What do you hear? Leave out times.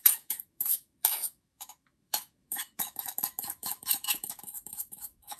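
A metal fork beating quickly in a stainless steel mixing bowl, rapid, even strokes of metal clicking and scraping on metal.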